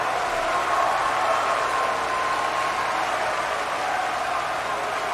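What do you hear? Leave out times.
A theatre audience's sustained applause on a film soundtrack, an even wash of clapping that eases slowly, with faint held tones underneath.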